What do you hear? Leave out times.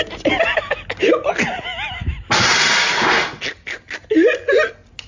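Men laughing and shouting, with sharp slaps and smacks scattered through.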